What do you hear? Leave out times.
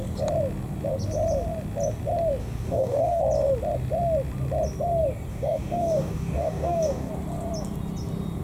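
Spotted dove cooing.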